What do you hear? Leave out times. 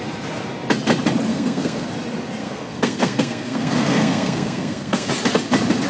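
Double-stack intermodal freight train's well cars rolling past.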